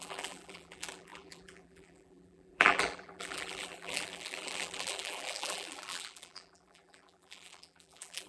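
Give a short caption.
A plastic bag of brown sugar crinkling and rustling in bursts as it is handled.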